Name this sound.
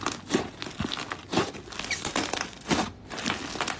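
slime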